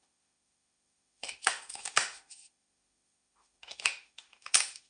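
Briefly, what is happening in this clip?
Scattered plastic clicks, scrapes and rattles from a TOTO washlet remote control being handled while its battery cover is opened, AA batteries are fitted, and the cover is closed again. About a dozen short, separate sounds with near silence between them.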